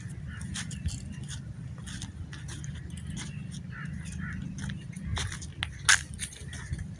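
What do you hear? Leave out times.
Irregular crunching and crackling of dry leaves and twigs underfoot.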